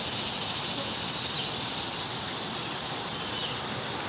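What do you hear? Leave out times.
A steady, high-pitched summer insect chorus holding one unbroken pitch throughout.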